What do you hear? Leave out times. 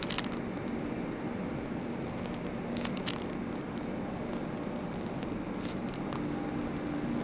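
A plastic piping bag crinkling and squishing in a few short bursts as it is squeezed to pipe whipped cream, over a steady machine hum.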